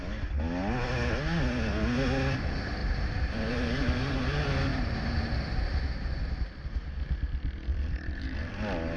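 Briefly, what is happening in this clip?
Motocross bike engine revving hard and easing off again and again, its pitch climbing through the gears on the straights and dropping as the throttle shuts for the corners.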